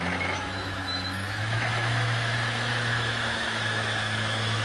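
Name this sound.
car engine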